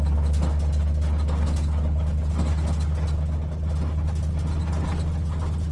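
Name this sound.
car engine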